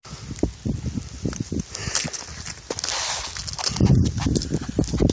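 Hiking boots shifting on loose granite rocks: irregular knocks and scrapes of stone. A low rumble on the microphone grows louder over the last second and a half.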